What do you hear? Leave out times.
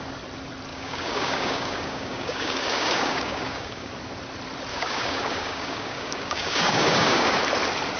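Waves washing in on a shore.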